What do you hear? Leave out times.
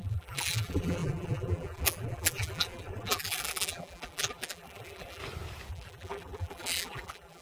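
Ratchet wrench clicking in short, irregular runs as the bolts of a weighing transducer module on a steel rail are tightened.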